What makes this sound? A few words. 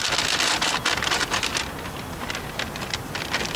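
paper bag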